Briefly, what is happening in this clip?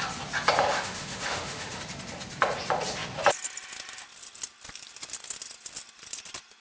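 Wet rag scrubbing and wiping an ATV's plastic fender panel, with water handled in a metal bowl and an occasional clink of the bowl.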